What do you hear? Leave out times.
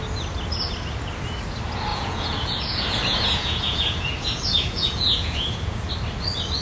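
Small birds chirping and calling in quick high clusters, busiest in two stretches, over a steady low background hum.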